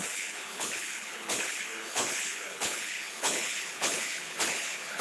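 Pneumatic nailer shooting nails through a plywood skin into a wooden panel frame. There are nine sharp shots about two-thirds of a second apart, each followed by a short hiss.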